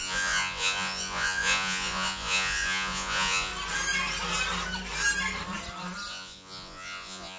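Birds calling outdoors: many short calls overlapping, thinning out after about five seconds. Under them is a low steady hum that stops about six seconds in.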